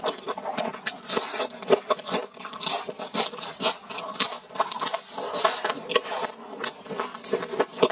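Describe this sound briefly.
Close-miked chewing of crispy deep-fried breaded skewers: a dense, irregular run of crunches and mouth clicks as the crust is bitten and chewed.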